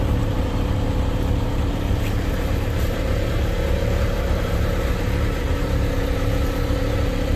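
Truck engine idling steadily, a low even throb with a hum held on one pitch.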